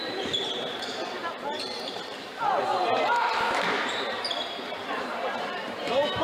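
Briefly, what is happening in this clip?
A basketball being dribbled on a hardwood gym floor during play, with sneakers squeaking in short bursts and the voices of players and spectators echoing in the hall.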